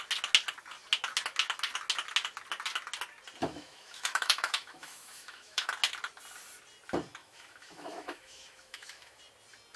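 Aerosol spray paint can being shaken, its mixing ball rattling in quick runs of clicks, with two dull knocks and two short hisses in between.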